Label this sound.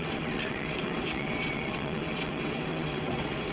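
airbrush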